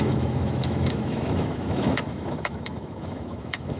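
A large knife blade chopping and tapping at a plastic bottle of ice, giving irregular sharp clicks and knocks, about seven in four seconds, over a steady low rumble.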